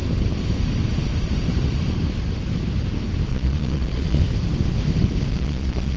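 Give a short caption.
Steady low rumble of a 2018 Triumph Bonneville T120's parallel-twin engine cruising at constant speed, mixed with wind rushing over the microphone.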